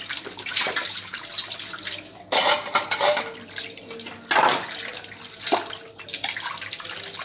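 Steel dishes being washed by hand: water poured and splashed over metal pots and cups, with clinks of steel on steel. There are two loud splashes or clatters, about two and a half and four and a half seconds in.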